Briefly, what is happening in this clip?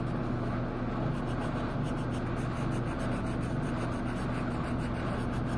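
Colouring strokes rubbing and scratching on paper, over the steady low hum of the truck's idling engine.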